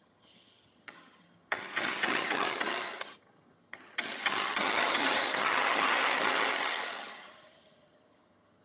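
Light hammer taps seating metal Domino knockdown connectors into their mortises in a hardwood board: a quick run of about six sharp taps, then after a short pause a second, longer and denser run.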